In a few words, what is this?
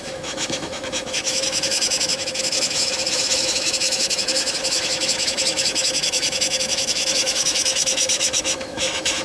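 marker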